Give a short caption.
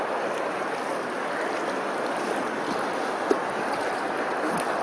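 Steady rush of running water from a stream.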